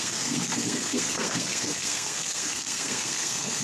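Steady heavy rain falling during a thunderstorm: an even hiss of rain on the ground and surrounding surfaces.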